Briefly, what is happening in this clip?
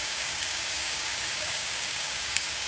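Onion bhajis deep-frying in hot oil over a low flame: a steady sizzling hiss with a few sharp pops.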